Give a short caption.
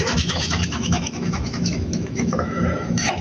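Small table knife scraping rapidly and repeatedly against the inside wall of a metal ring cake pan, loosening a set tapioca cake from the sides.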